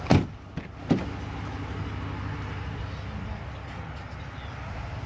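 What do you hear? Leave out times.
A steady low vehicle hum, with several sharp clicks from the pickup truck's door latches and handles as its doors are opened.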